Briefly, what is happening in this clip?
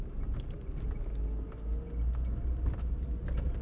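Suzuki 4x4 driving along a rough dirt trail, heard from inside the cabin: a steady low rumble of engine and tyres, with frequent rattles and knocks as it goes over bumps.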